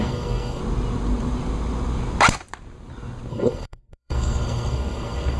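A single sharp shot from an airsoft gun firing a BB, about two seconds in.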